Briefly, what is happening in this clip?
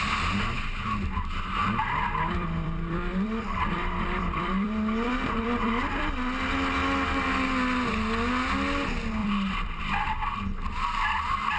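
Drift car's engine revving up and down again and again under the throttle while the car slides sideways, over a continuous squeal and hiss of skidding tyres.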